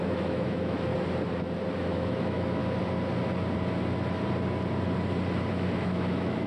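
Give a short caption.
Motorboat engine running steadily at towing speed, with the rush of the wake and wind over the boat.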